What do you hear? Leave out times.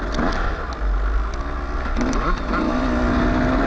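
Yamaha YZ125 two-stroke dirt bike engine being ridden hard, its revs rising and falling again and again as the throttle opens and shuts.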